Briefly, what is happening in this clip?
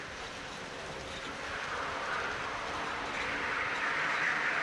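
On-board sound of a go-kart driving a lap of an indoor track.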